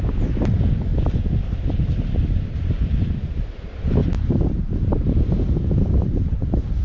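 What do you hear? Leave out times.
Wind buffeting the microphone: a loud, gusty low rumble with no words.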